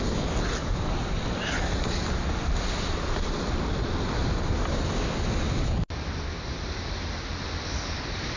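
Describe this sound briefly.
Wind buffeting the microphone over steady surf washing against a rock jetty.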